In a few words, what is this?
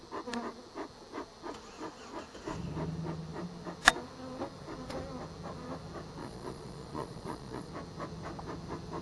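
bee smoker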